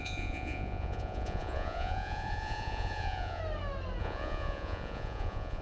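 A siren holding a steady note, then rising in pitch about one and a half seconds in and falling away, with a second shorter rise and fall near the end, over the low steady running of a vintage fire engine.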